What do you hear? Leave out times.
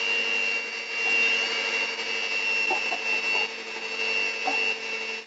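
Electric hand mixer running steadily with a motor whine, its beaters whisking pancake batter in a glass bowl.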